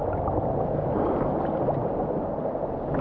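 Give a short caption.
Canyon creek water running and gurgling.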